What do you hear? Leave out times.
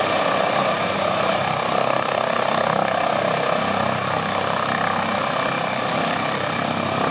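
MD 902 Explorer air ambulance helicopter coming in to land: its engines and rotor run steadily as it hovers low, descends and touches down.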